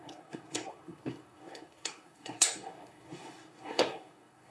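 Scattered small clicks and knocks from a GoPro camera being handled and fitted back together, with one sharp snap about two and a half seconds in.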